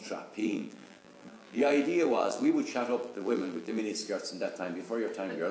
Stefan recalls his memories of the River Suir at Ardfinnan. Recorded as part of the Sounding Lines visual art project by Claire Halpin and Maree Hensey which intends to isolate and record unusual and everyday sounds of the River Suir in a visual way. Communities will experience a heightened awareness and reverence for the river as a unique historical, cultural and ecological natural resource. The artists will develop an interactive sound map of the River which will become a living document, bringing the visitor to unexpected yet familiar places.
Co. Tipperary, Ireland, 21 March 2014, 12:00